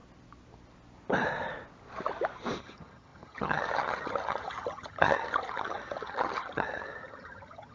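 Wire-mesh keepnet being hauled up out of the river, water splashing and pouring off it in several surges starting about a second in.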